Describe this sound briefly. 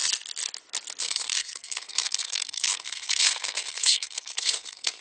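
Wrapper of a baseball card pack crinkling and tearing as it is opened.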